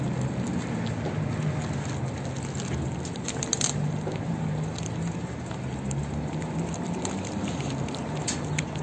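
Two cats, a mother and her kitten, chewing and smacking on chunks of wet cat food, giving many small wet clicks close up. A cluster of louder clicks comes about three and a half seconds in. A faint low hum runs underneath.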